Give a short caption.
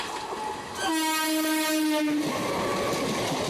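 Indian Railways EMU local train sounding its air horn as it approaches.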